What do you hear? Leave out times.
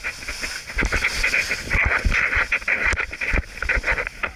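Skis sliding and scraping over spring snow: a steady hiss broken by many short, sharp scrapes, with a low rumble of wind on the microphone.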